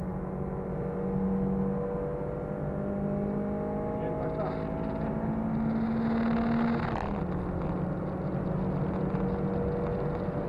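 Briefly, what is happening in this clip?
Car engine heard from inside the cabin while driving hard on a race track, its note holding steady and slowly climbing as it pulls through the gears.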